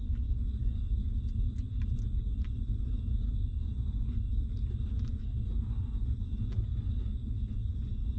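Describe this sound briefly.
A steady low rumble, with scattered faint clicks and smacks from newborn puppies suckling at their mother.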